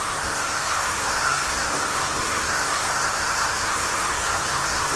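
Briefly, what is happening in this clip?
Steady pouring rain falling on the forest, with a few sharper drops ticking now and then.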